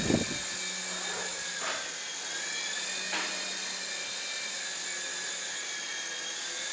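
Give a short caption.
Mini 4-channel RC helicopter's small electric motors and rotors whining steadily in flight.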